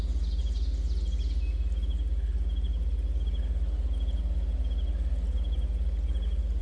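Insects chirping in short repeated pulses, about two a second, over a steady low hum.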